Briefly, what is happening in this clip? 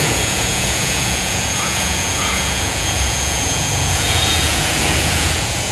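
Steady background noise, a low rumble with a hiss over it.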